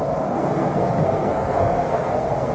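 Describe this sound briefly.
A boat's engine running steadily, a low, even drone with no let-up.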